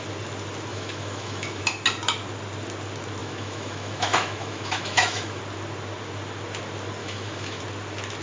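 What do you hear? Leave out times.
Metal ladle scraping and knocking against a kadai while onions, curry leaves and spice powder are stir-fried in hot oil, over a steady sizzle.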